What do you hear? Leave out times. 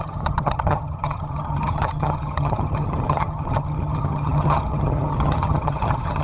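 Mountain bike riding fast down a rough, stony dirt track: tyres rolling over gravel and the bike and camera mount rattling and jolting over the bumps, with wind rushing over the microphone.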